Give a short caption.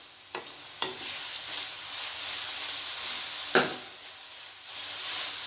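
Onion-tomato masala frying down in hot oil in a metal karahi, sizzling steadily while a slotted metal spoon stirs it. The spoon clinks and scrapes sharply against the pan many times.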